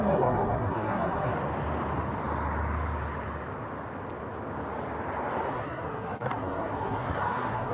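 Steady outdoor background rumble and hiss, with a faint click about six and a half seconds in.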